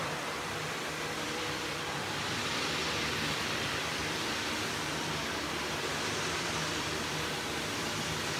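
Steady fabrication-shop background noise: an even hiss with a faint low hum, a little louder from about two and a half seconds in.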